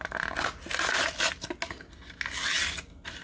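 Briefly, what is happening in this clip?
A Hot Wheels blister pack being torn open by hand: the cardboard card backing ripping and the clear plastic blister crackling, in several short bursts with pauses between.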